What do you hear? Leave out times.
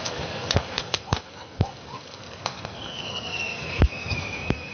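New Year's firecrackers and fireworks going off around the neighbourhood: many sharp bangs at irregular intervals, some close and loud, others fainter.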